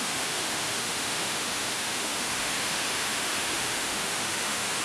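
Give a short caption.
Amicalola Falls' water rushing close by: a loud, steady, hissing rush that holds unchanged throughout.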